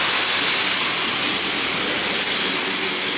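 Lockheed C-130 Hercules's four turboprop engines at takeoff power during its takeoff run: a steady rushing propeller and engine noise that slowly fades as the aircraft moves away.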